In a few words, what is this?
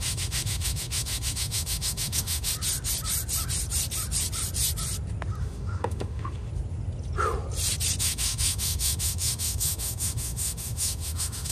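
scrub brush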